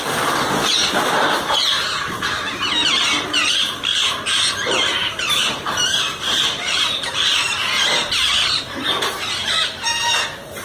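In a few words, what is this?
bird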